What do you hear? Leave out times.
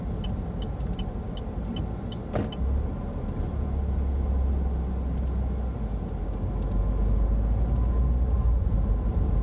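Car driving slowly, heard from inside the cabin: a steady low road and engine rumble.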